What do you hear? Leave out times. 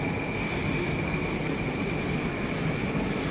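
Moscow Metro train running on the station track.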